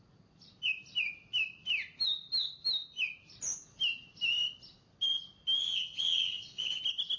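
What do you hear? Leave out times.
Oriental magpie-robin (kacer) singing loudly.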